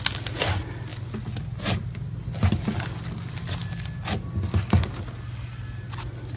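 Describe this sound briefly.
Floam, slime packed with tiny foam beads, being squeezed and pressed by hand, giving irregular crackling pops over a faint low hum.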